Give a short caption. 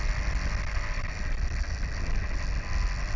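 Small two-stroke bicycle engine kit (F80) running under way on a rough dirt track.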